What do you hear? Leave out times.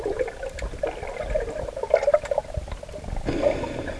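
Muffled water sound recorded underwater, with scattered faint clicks.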